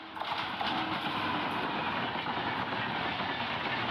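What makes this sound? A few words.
train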